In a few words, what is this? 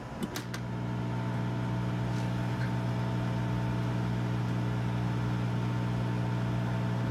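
hot air station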